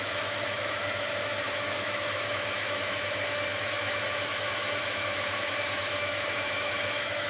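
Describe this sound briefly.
Handheld heat gun running steadily: a constant blowing noise with a faint steady whine. It is warming encaustic beeswax just enough to smooth out the brush strokes without fully melting it.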